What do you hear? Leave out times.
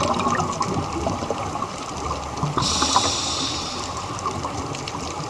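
Scuba diver breathing through a regulator underwater: a short hiss on each inhale.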